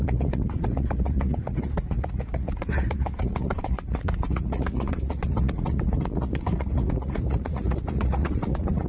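A horse walking on a dirt track, its hooves clip-clopping in a steady, even rhythm.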